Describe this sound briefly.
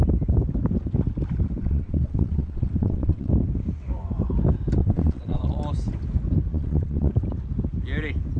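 Wind rumbling on the microphone on an open boat.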